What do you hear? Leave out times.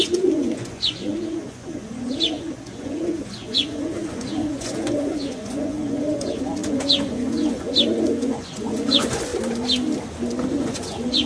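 Vieshiana pigeons cooing in a continuous, overlapping warble.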